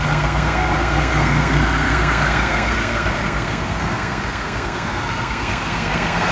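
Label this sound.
hum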